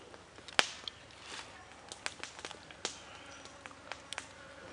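Scattered sharp clicks and soft wet taps of a raw squid being handled on a bamboo skewer against a wooden cutting board. The loudest click comes about a second in.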